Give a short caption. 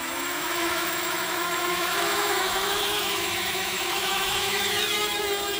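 Mini racing quadcopter's motors and propellers spinning up into a steady whine as it lifts off and flies low.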